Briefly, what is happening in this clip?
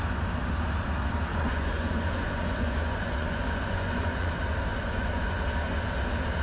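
Outboard motor of a racing riverboat running steadily at speed, with wind rushing over the microphone and a strong low rumble.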